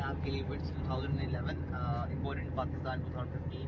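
Steady low engine and road drone of a Toyota Vitz 1.0 hatchback driving at speed, heard from inside the cabin, with people talking over it.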